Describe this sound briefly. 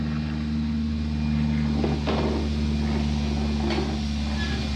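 A stationary train's engine idling steadily with a low, even hum.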